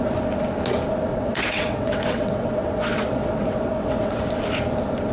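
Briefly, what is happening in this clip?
Plastic canister of French's crispy fried onions being handled and opened.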